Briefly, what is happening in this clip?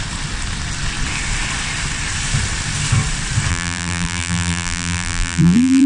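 Onion, garlic and ground spices frying in oil in a stainless steel pan, a steady sizzle while a wooden spoon stirs the masala through; this is the spices being cooked in the oil.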